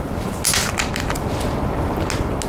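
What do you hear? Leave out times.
Plastic lipstick case handled close to the microphone: a string of sharp clicks and taps.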